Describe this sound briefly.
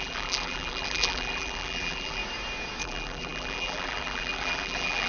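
Steady background rumble and hiss with a faint high tone, and a few light metallic clicks as a brass ferrule is worked onto the cut end of a stainless-braided Teflon hose by hand.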